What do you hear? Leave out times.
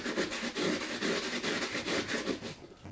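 Skoy Scrub cloth scrubbed hard in rapid back-and-forth strokes over the burnt-on coffee on a drip coffee maker's warming plate, a dense, rough rubbing sound.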